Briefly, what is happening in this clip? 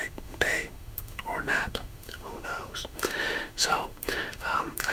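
A man whispering close to the microphone: soft, breathy ASMR-style talk.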